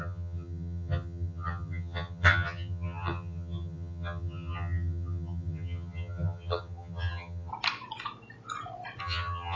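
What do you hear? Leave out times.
Close-up wet chewing and lip-smacking of people eating roast chicken and rice with their fingers, with many small clicks and ticks of fingers and a fork on plates.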